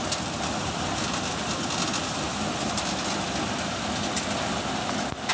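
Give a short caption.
Bharat mini combine thresher running steadily under load while threshing cumin: a loud, even mechanical noise from the machine's drum and fans.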